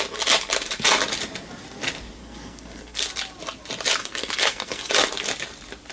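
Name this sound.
card pack wrapper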